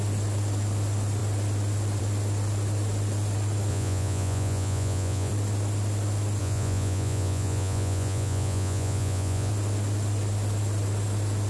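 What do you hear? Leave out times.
Turboprop engines of a KC-130J Hercules tanker heard from inside its cabin in cruise flight: a steady, loud drone dominated by a deep propeller hum with an even hiss over it.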